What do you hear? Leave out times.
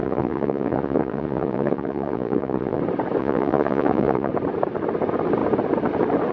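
Arno Silence Force table fan running on its lowest speed, its airflow blowing over the microphone as a steady rushing wind noise.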